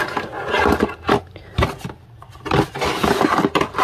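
Stationery being handled and unpacked from a card box: paper and card rustling, with several small taps as items are set down on the table.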